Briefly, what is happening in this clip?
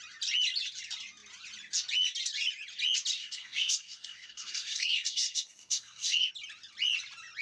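Budgerigars chattering, a continuous string of quick, short, high chirps and squawks.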